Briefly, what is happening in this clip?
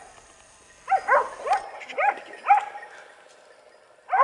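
Hunting dogs barking on a wild boar hunt: short yelping barks that rise and fall in pitch, coming in three bunches with pauses between.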